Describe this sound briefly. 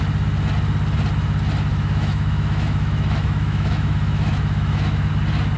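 Tractor engine running steadily under power, driving an old Belsaw circular sawmill through its PTO, with the big blade spinning free and not cutting.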